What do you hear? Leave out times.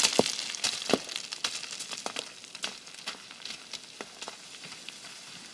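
A rock tumbling down a loose scree slope, knocking and bouncing, with small stones sliding and clattering after it. The clatter grows steadily fainter as the rock falls away down the slope.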